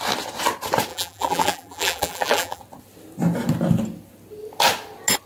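A metal spoon stirring and scraping a dry puffed-rice mix in a glass bowl: a run of crisp rustles and scrapes, with two sharp clicks of spoon on glass near the end.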